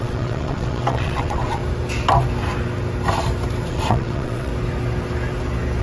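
A few light clicks and knocks, with one sharp click about two seconds in, over a steady low hum.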